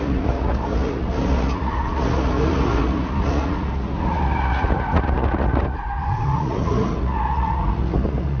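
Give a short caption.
Ford Mustang engine heard from inside the cabin, revving hard under heavy throttle, its pitch rising and falling, while the bald tyres skid and squeal as the car slides.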